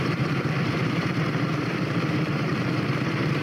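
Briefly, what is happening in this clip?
Several vintage motorcycle engines running steadily at low revs, with the sound of the group blending into one continuous drone.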